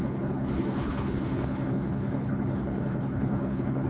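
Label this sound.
bus engine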